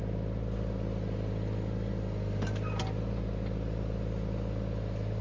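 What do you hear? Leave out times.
Diesel engine of an earthmoving machine running steadily under work.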